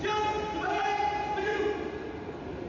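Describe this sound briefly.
A drill commander's drawn-out shouted marching command, ringing in a large hall.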